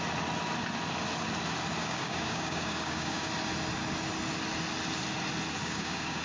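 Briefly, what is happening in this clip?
Deutz-Fahr Agrotron 180.7 tractor's six-cylinder diesel running steadily under load while it pulls an Amazone ADP 3000 Special power harrow and seed drill through the ground.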